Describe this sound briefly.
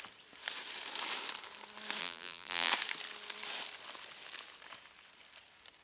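Dry leaves and tinder rustling and crackling as they are handled at the base of a Swedish torch of bundled split sticks while it is lit.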